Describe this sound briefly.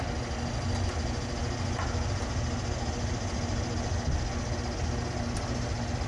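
Steady low mechanical drone of a running machine, with an even hum underneath, and a few light metallic clicks of a Schrader valve remover on the condenser's brass service valves.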